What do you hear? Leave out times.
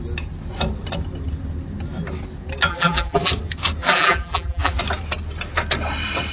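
Metal hand tools clicking and clanking on a truck's front brake caliper as a makeshift caliper-piston compressor is set back in place and worked. The clicks are irregular.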